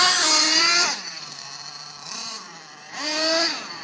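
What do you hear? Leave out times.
Team Associated MGT 8.0 RC monster truck's small nitro engine revving in repeated short throttle bursts, the pitch rising and dropping with each one.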